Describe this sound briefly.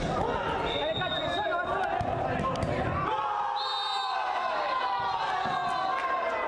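Players and spectators shouting and calling during an indoor five-a-side football game, with scattered knocks of the ball being kicked and bounced on the artificial turf.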